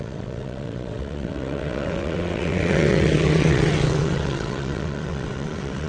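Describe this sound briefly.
Road traffic going by.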